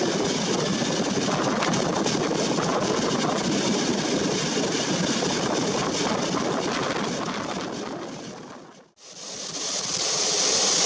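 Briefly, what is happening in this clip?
Passenger train running, heard from an open carriage window: steady wind rush and rumble of the wheels on the rails.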